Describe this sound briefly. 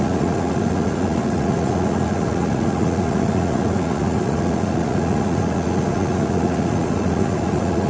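Samsung Crystal Blue WW10H9600EW front-loading washing machine running at a steady speed, most likely in its spin: an even motor hum with several steady tones and a light hiss, no change in pitch or level.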